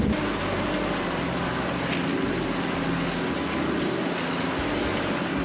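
Four-wheel drive crawling slowly over a rocky dirt track: a steady engine drone with tyres rolling over stones. A louder in-cab engine drone is heard for the first moment.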